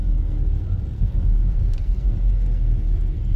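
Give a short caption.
Car interior noise while driving: a steady low rumble of the engine and tyres on a slushy, snow-covered road, heard from inside the cabin.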